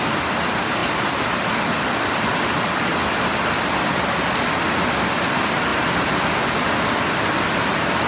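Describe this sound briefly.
Heavy rain falling steadily on leafy plants and bare soil, an even hiss of drops with no breaks or changes.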